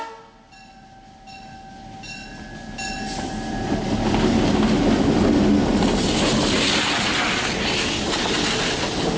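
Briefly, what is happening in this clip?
Diesel locomotive's multi-chime air horn blowing the grade-crossing signal: long, long, short, long.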